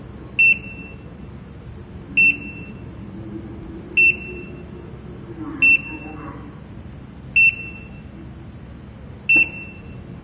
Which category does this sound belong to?
Sound effects > Objects / House appliances